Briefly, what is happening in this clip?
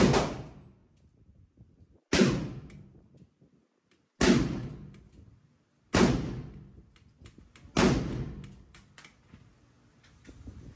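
Gunfire.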